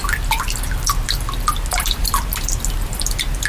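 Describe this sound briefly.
Water dripping and splashing into a Shinto shrine's temizuya water basin: many separate drops in quick, irregular succession, some bright and ringing, without a break.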